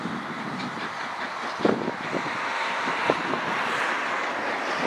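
Steam tank locomotive No. 1310 working a coach train: a steady hiss of exhaust and running gear, with a few irregular sharp knocks as it approaches.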